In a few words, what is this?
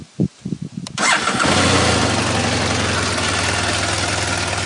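motorcycle engine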